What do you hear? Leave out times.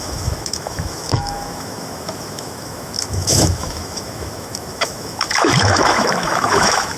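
Double-bladed kayak paddle strokes: the blades dipping and splashing in the creek water.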